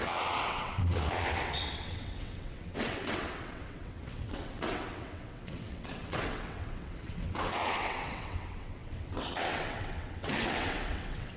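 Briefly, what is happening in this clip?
A squash rally.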